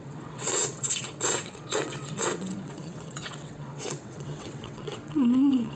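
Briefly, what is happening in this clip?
Close-up mouth sounds of eating small, firm petai (stink beans) with spicy instant noodles.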